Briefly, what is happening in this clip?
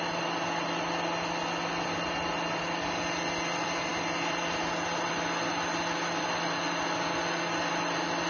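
CNC lathe turning a metal velocity-stack trumpet: the spindle and cutting tool make a steady machining noise with constant tones running through it.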